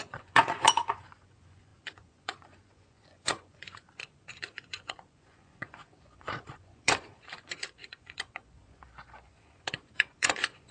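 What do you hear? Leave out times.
Irregular clicks, taps and light metal clinks of a hand tool working at a van's A/C compressor clutch, coming in clusters with short pauses between.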